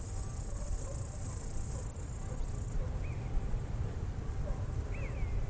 Stridulations dans la prairie.
France métropolitaine, France, 19 August 2016, ~19:00